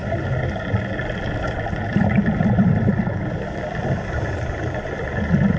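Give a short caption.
Underwater scuba breathing through a regulator.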